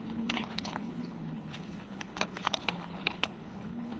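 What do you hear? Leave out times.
Hand picking through soft plastic lures in a plastic tackle box.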